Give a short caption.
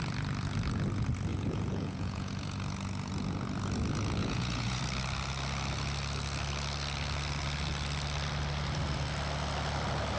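P-51D Mustang Packard Merlin V-12 engines running at idle with propellers turning, in several clips cut together.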